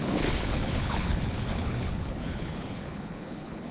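Wind buffeting the microphone: a low, rumbling roar that is strongest in the first second or so and then eases off.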